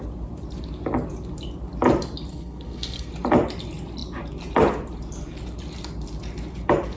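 A lemon half being juiced by hand with a wooden reamer over a glass measuring cup: soft squishing of the pulp, with about six short, separate drips of juice falling into the glass.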